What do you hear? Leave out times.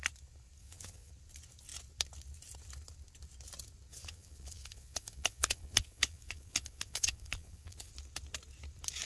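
Wood fire crackling in a stone fireplace.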